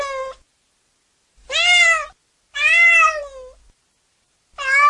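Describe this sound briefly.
Mother domestic cat meowing repeatedly, calling for her kittens.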